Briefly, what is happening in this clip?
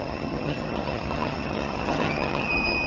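Keio 8000-series train pulling away down the line, a steady rumble and clatter of wheels on rail.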